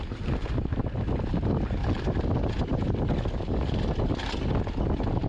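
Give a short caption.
Mountain bike descending a rough downhill trail: wind buffets the microphone over the tyres on dirt, with a constant clatter of rapid knocks and rattles from the bike over the bumps.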